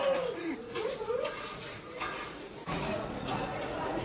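Metal spatulas scraping and clicking on a steel teppanyaki griddle as rice is worked on the flat-top. A voice exclaims briefly in the first second or so.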